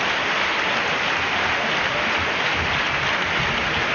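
Theatre audience applauding steadily.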